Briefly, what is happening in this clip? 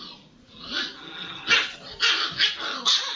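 A litter of desi puppies play-fighting, giving short high-pitched barks and yips over and over in quick runs.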